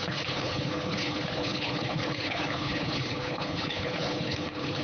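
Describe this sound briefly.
Commercial dough mixer running steadily, its motor humming at a constant pitch as the hook kneads bread dough in the steel bowl.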